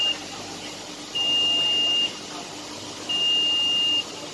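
Control-panel alarm buzzer sounding a steady high-pitched beep, about one second on and one second off, three times. It signals a transformer trip with the lockout relay operated; the transformer tripped on its pressure relief.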